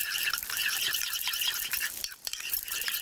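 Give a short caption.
A small utensil stirring and scraping a thick sour cream sauce around a ceramic bowl.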